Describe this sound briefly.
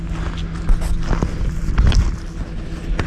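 A vehicle driving along a rough forest dirt track.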